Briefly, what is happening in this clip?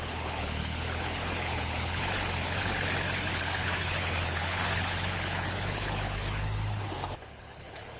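A four-wheel drive driving along, its engine droning low with a rushing haze of road noise.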